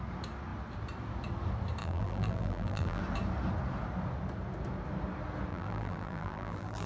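Indian motorcycle's air-cooled V-twin idling steadily, with a light tick about twice a second over the low rumble. A few sharp knocks near the end.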